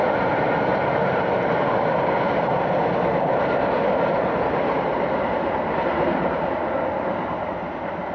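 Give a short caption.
Colas Class 70 diesel locomotive hauling a freight train at a distance, its GE PowerHaul V16 engine running steadily.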